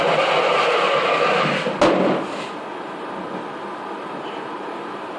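Workshop handling noise: a sharp knock, about two seconds of loud scraping and rustling, then a bang that rings briefly, after which only a steady background hum remains.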